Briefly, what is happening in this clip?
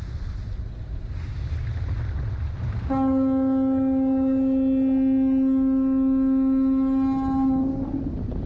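Wind buffeting the microphone on a ship's open deck.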